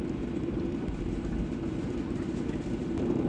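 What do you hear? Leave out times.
Cabin noise of a jet airliner rolling along the runway and taxiway after landing.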